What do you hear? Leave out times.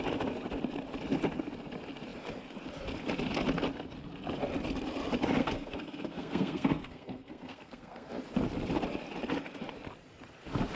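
Mountain bike descending a rocky trail: tyres crunching and rattling over loose stones, with the bike clattering over the bumps.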